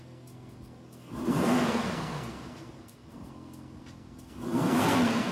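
Audi R8 GT's 5.2-litre V10 idling while stationary and revved twice. Each blip rises quickly and falls back to idle. The first comes about a second in, the second near the end.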